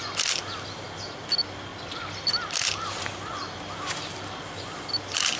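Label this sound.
outdoor ambience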